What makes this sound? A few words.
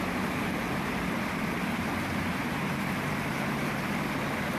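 fountain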